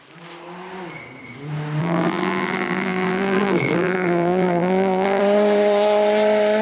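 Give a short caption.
Rally cars racing past one after another on a gravel stage, three passes with abrupt cuts between them. Each engine revs hard and drops in pitch through gear changes over a hiss of tyres on loose gravel.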